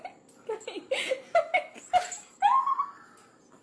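Someone laughing in short breathy bursts, and about two and a half seconds in a single rising, high-pitched cry.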